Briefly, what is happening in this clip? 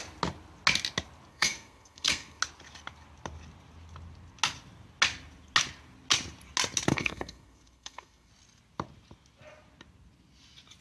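Batoning: a wooden baton knocking sharply on the spine of a bushcraft knife, driving the blade down through a small log.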